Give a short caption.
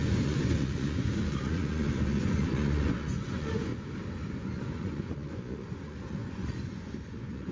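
A slow-moving CSX freight train's tank cars and boxcars rolling past: a steady low rumble and rattle of steel wheels on the rails, with a couple of brief higher scraping sounds late on.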